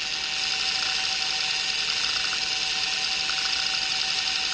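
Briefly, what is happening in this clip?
Maxtor 8051A 41 MB hard drive running, its heads seeking back and forth in sweeping patterns under the hdmotion test: a steady whine and hiss from the spinning platters over fast, flickering seek chatter. The spindle bearings are worn and noisy.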